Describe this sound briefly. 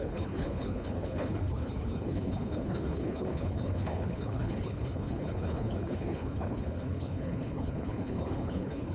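Freight train of autorack cars rolling through a grade crossing, its wheels rumbling and clacking steadily on the rails, with a few sharp clanks. Over it the crossing's RACO mechanical bells ring in a fast, unbroken rhythm.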